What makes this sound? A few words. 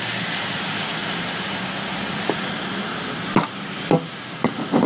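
camera handling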